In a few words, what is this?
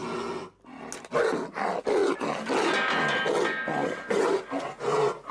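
tiger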